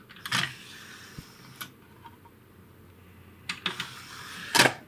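Realistic CD-2400 CD player's disc tray loading mechanism: a faint motor whir with a series of plastic clicks, ending in a louder clunk near the end as the tray closes and the disc is clamped. This is the tray now loading properly after its repair.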